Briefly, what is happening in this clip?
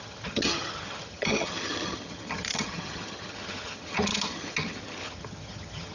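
Steel lathe parts being handled and fitted: a few sharp metal clicks and knocks.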